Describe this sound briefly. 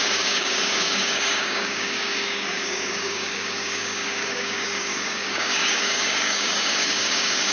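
Hot air rework gun blowing steadily on a laptop motherboard to melt solder while a replacement capacitor is fitted.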